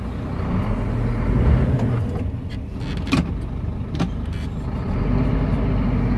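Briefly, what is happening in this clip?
Scania 114G 380's 11-litre six-cylinder diesel heard from inside the cab as the truck moves slowly, its note swelling and easing several times. There are several sharp clicks and knocks.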